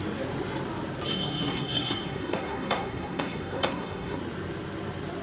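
Tikkis sizzling in oil on a large flat griddle (tawa), a steady hiss. A metal spatula scrapes and taps on the griddle as they are turned, with a brief squeal and then several sharp clicks between about two and a half and three and a half seconds in.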